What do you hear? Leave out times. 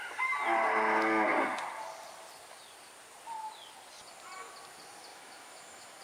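Two drawn-out animal calls.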